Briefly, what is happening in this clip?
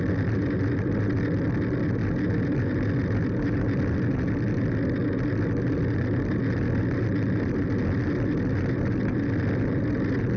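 Steady wind and road rumble on a camera mounted on a fixed-gear bicycle rolling along a paved road, unchanging throughout.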